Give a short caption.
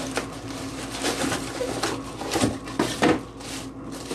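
Cardboard box and plastic bag rustling and crinkling as a small bagged kitchen appliance is pulled out of its packing box and handled.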